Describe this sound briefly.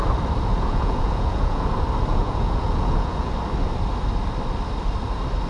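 A car driving on city streets.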